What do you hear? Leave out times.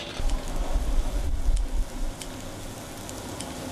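Sea snails sizzling in chili sauce in a hot wok, a metal ladle stirring and clinking against the wok.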